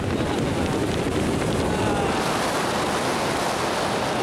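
Wind rushing over the camera microphone during a tandem skydive under an open parachute canopy, a steady dense rush of air that drops away sharply near the end.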